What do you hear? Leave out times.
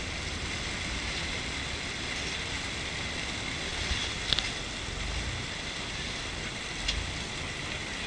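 Muffled, steady rush of a rocky mountain creek, dulled by a GoPro waterproof housing, under a low truck-engine rumble that comes and goes as a Toyota pickup rock crawler picks its way over the boulders.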